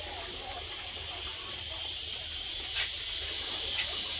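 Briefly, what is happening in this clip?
Steady, high-pitched drone of insects.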